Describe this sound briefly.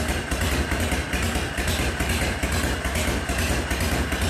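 Harley-Davidson V-twin engine, freshly installed in a custom chopper frame, running steadily at idle with an even pulsing beat. The builder judges it to be running well, with a good engine feel and the oil pump circulating oil properly.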